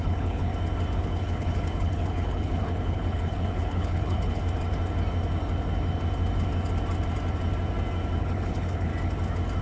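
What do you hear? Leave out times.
Class 37 diesel-electric locomotive's English Electric V12 engine idling: a steady low rumble with a faint steady high whistle over it.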